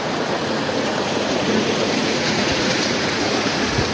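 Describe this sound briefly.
Domestic ducks quacking in short runs.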